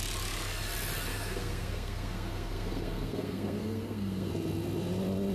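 Toyota Celica rally car engine revving hard as the car races on a dirt stage. The engine note rises and falls several times over a low rumble and is loudest a little after four and a half seconds in.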